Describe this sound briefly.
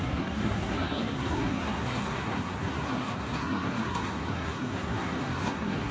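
Freight train's open hopper cars rolling past: a steady loud rumble of steel wheels on rail, with clickety-clack over the joints and short high wheel squeals now and then.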